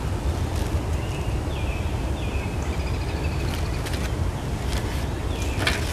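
Steady low outdoor rumble with faint rustling and clicks of papers being handled, and a few short, faint bird chirps about two to three seconds in.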